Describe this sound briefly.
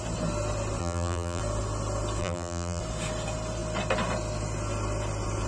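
JCB backhoe loader's diesel engine running steadily as the backhoe digs and loads soil, with a couple of short sharp clicks.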